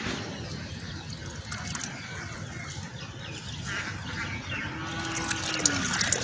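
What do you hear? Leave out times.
Water sloshing and dripping as a wet cast net is gathered by hand and lifted out of shallow river water, over a steady background hiss.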